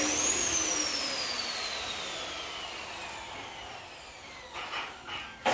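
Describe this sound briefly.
An electric power tool's motor whines at full speed.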